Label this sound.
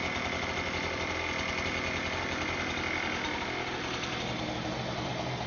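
mister engine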